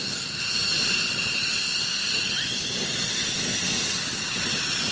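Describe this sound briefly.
McDonnell Douglas F-15E Strike Eagle twin turbofan engines running at taxi power: a steady high turbine whine over a low rumble, its pitch sliding up and down a couple of times.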